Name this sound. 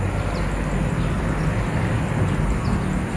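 motorbike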